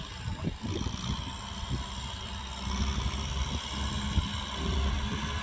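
Kubota tractor's diesel engine running, a steady low rumble that grows a little louder about three seconds in.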